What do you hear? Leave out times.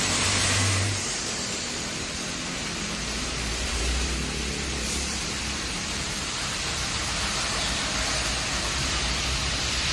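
Heavy container trucks passing slowly, their diesel engines running with a low hum over a steady hiss of tyres on the wet road.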